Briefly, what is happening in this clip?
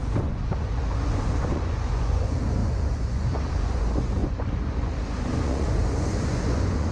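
Wind buffeting the microphone over the steady low drone of a rescue vessel's engines while towing, with the rush of its churning wake.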